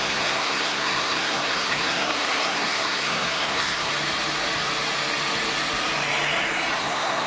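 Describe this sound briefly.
Pink noise test signal played through a Xiaomi Mi 10T Pro phone's speakers.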